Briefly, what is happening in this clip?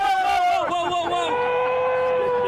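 Men yelling in celebration.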